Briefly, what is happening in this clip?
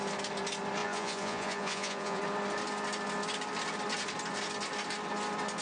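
Rally car engine at high revs, heard from inside the cockpit, with gravel and small stones crackling and pinging against the underside as it drives a loose gravel stage.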